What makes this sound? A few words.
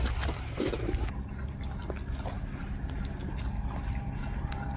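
rooster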